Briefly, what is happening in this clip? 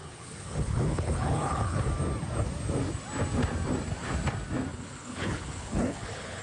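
Small jet turbine engine on a golf cart running.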